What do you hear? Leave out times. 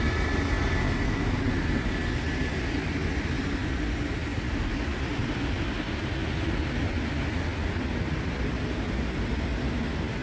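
KVB Stadtbahn light-rail train running past close by.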